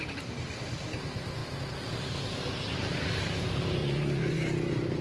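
A passing engine: a steady hum that grows louder through the second half and peaks near the end.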